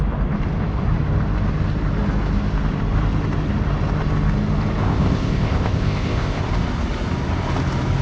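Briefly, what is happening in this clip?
Motor engine noise: a steady drone whose low pitch shifts up and down.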